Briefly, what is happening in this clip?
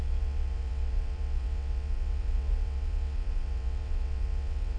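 Steady low electrical hum with a stack of even overtones, the kind picked up by a microphone in a desktop recording setup.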